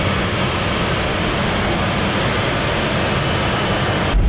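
Boeing C-17A Globemaster III's four turbofan jet engines running at high power in reverse thrust to back the aircraft up: a loud, steady jet roar with a high whine. Near the end the sound changes abruptly to a deeper, louder rumble with the whine gone.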